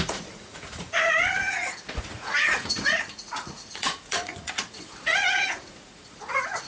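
A domestic cat calling four times in long, wavering meows, answering a stray cat outside. Two sharp clicks come near the middle.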